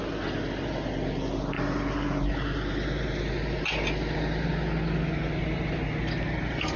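A motor vehicle's engine running steadily, with a faint hum that rises a little in pitch midway. A few light clicks are heard over it.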